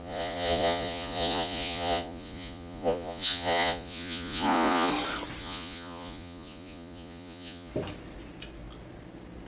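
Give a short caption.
A person eating close to the microphone: sips and swallows of instant-ramyun broth drunk straight from the cup, mixed with chewing and small clicks. The sounds come in irregular bursts.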